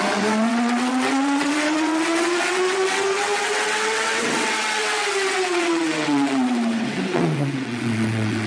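2008 Yamaha R1 inline-four with a Graves full race exhaust, revving on a rolling-road dyno in a power run: the engine note climbs steadily through the revs to a peak about halfway, then falls away as the rollers run down. It holds low and steady for a couple of seconds, then starts to climb again at the very end.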